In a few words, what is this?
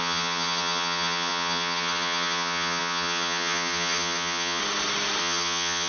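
drill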